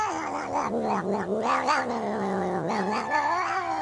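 Black domestic cat giving one long, drawn-out yowl that wavers up and down in pitch.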